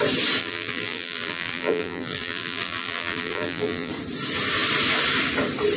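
Crêpe batter sizzling faintly on a hot crêpe-maker plate as a T-shaped spreader is swept round over it, a soft scraping hiss that swells and fades about three times.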